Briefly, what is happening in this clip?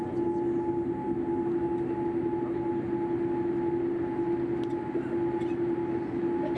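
Steady airliner cabin noise inside a Boeing 787-8 Dreamliner on the ground: a constant hum with two steady tones over an even rush of air.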